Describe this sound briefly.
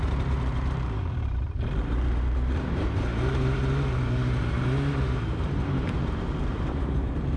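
Engine of a Polaris trail vehicle running while riding, with a steady drone.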